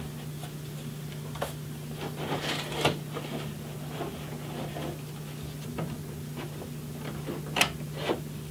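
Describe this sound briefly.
Stiff brown paper being handled, creased and pressed against a car firewall to shape a paper template, giving irregular rustles, crinkles and sharp clicks over a steady low hum.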